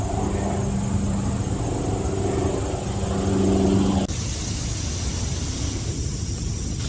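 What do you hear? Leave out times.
Steady low rumble of motor traffic.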